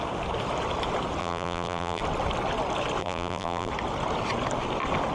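Steady rushing of a shallow river's current over rippled water, with a few faint ticks here and there.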